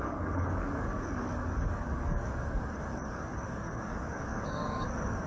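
A 1947 PCC streetcar running toward the listener on its rails, a steady low rumble, with a brief high-pitched tone about four and a half seconds in.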